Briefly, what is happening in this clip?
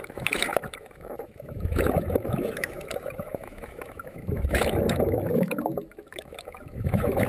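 Scuba diver breathing through a regulator underwater.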